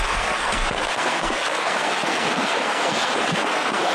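River water rushing steadily over shallow riffles.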